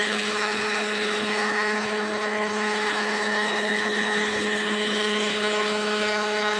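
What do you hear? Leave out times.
Spindle moulder running with a large 100 mm profile cutter, a steady pitched hum, as a curved laminated poplar cornice is fed by hand past the cutter.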